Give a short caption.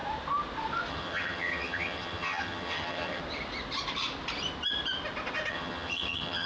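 Australian butcherbird singing a long, varied run of short whistled notes and rising and falling glides.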